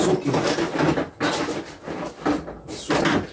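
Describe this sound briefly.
Irregular knocking, clattering and rattling of objects being handled and moved about in a small workshop.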